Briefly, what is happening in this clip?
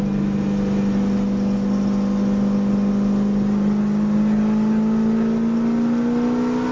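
Track car engine heard from inside the cabin, accelerating hard with its pitch climbing.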